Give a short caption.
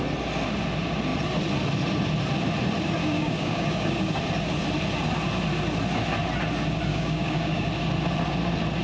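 Osaka Metro 70 series linear-motor subway car running at speed through a tunnel, heard from inside a motor car: a loud, steady running noise of wheels on rail and motor.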